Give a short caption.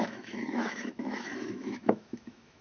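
A spoon stirring sticky glue slime in a plastic bowl: wet squelching with quick clicks of the spoon against the bowl, in three bouts with short pauses between. The slime is still forming after contact-lens solution was added and is still sticky.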